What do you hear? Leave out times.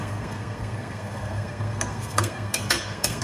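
Metal spoon stirring thick egusi soup in a stainless steel pot, scraping and knocking against the pot at irregular intervals over a steady low hum.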